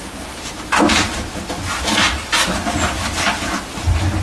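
Shredded paper bedding rustling and crinkling in several short bursts as a puppy steps and turns on it.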